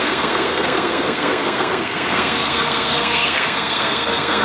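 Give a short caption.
Steady, loud engine noise with no clear rhythm, with no voices over it.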